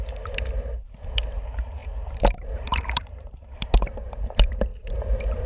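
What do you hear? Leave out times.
Water gurgling and sloshing around a waterproof action-camera housing as it dips in and out of the sea surface, with many sharp clicks and pops of bubbles and water hitting the housing over a low rumble.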